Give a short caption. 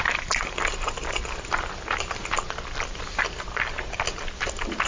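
Close-miked chewing of a mouthful of pasta, with many small, irregular wet mouth clicks and light crunches.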